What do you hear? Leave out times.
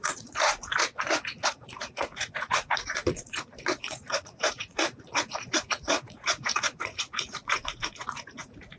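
Close-miked mouth chewing a handful of rice mixed with spicy pork liver larb, with wet clicks and smacks.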